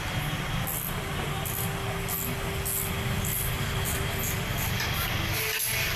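Honda City steering rack shaft rocked by hand in its rack-and-pinion housing, knocking and clattering about twice a second, with the loudest knock about five and a half seconds in. The play comes from a broken bushing inside the rack, the cause of the steering clunk over bumps.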